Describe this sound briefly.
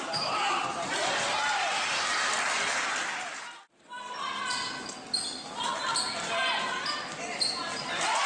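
Live gym sound from a basketball game: a ball bouncing on a hardwood floor, with crowd and player voices echoing through the hall.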